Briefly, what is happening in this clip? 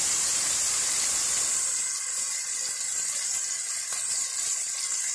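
Chicken strips and sliced onion sizzling in hot oil in a pot.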